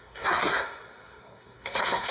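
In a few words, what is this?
dog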